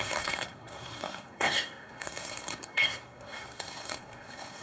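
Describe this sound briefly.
Metal spatula scraping and clinking against a flat griddle (tava) while it presses and turns the edges of a pancake: a dozen or so short, irregular scrapes and taps.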